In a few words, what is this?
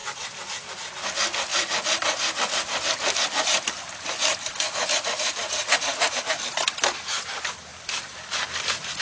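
handsaw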